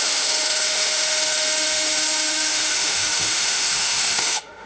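Power drill running steadily as it backs a screw out of a kayak hatch's mounting rim, then stopping abruptly near the end.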